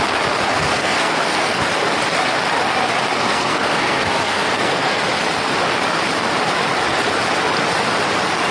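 Fast-flowing floodwater rushing over a road, a steady, unbroken rush of water.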